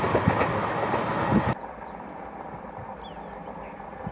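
Train passing the camera and running away: wheels knock and clatter on the rails under a steady high hiss. About one and a half seconds in, this cuts off sharply to a quiet scene with a faint low rumble and a few bird chirps.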